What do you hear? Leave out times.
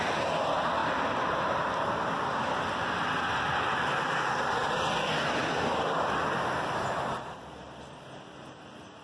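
Road traffic on a wide city street: cars passing, their tyre and engine noise swelling and fading.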